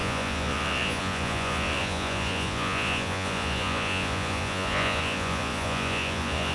TaoMi Line, 埔里鎮桃米里, Nantou County - Frogs chirping
The sound of water, Frogs chirping
Zoom H2n MS+XY
Puli Township, 桃米巷52-12號, 26 March 2016, ~21:00